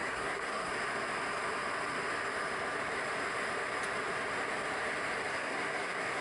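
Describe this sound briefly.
WCAM-2 electric locomotive close by, starting to move its train, its machinery giving off a loud, steady whine made of several held tones over a dense hum.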